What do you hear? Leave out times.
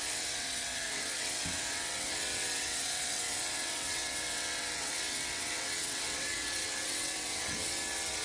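Electric dog clippers with a #3 3/4 blade running steadily, buzzing as they cut through a dog's coat.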